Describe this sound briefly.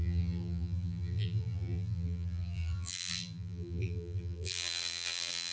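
Handheld power tool driving the track's mounting bolts.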